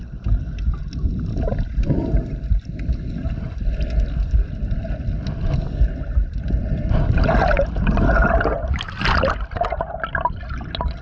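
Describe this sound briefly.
Water sloshing, gurgling and bubbling around a chest-mounted action camera dipping at the surface as a snorkeler swims, over a constant low rumble.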